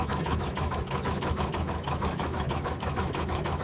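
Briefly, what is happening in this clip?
Automatic radial component insertion machine running, a fast continuous clatter of its insertion head over a steady motor hum.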